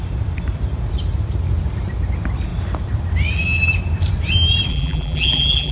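Young red-tailed hawk crying from the trees: three calls about a second apart, each rising and then holding level, starting a little past halfway. It is a fledgling's begging call for its parents, who have left it to fend for itself.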